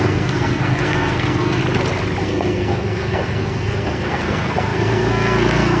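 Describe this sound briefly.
Small engine running steadily while moving through shallow floodwater, with water washing and light splashing.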